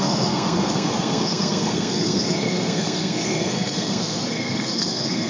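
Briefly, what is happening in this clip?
Outdoor ambience.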